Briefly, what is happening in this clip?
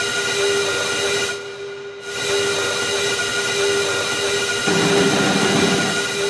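Ice hockey arena goal horn of Leksands IF sounding a long, steady blast of several held tones.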